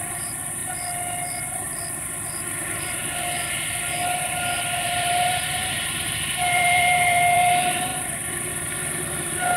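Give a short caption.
A GM diesel locomotive's horn sounding a series of about eight blasts of one pitch, some short and some long, as the train approaches.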